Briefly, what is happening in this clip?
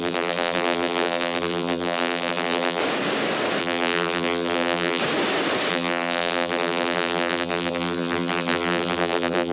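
Sea surf breaking on a sandy beach: a steady, loud wash of small waves rolling in and spilling onto the shore, swelling and easing a little.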